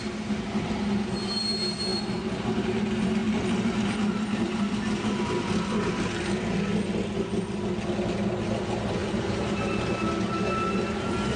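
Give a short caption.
Engines of classic Alfa Romeo sports cars running as they roll slowly past one after another, with brief high-pitched squeals now and then.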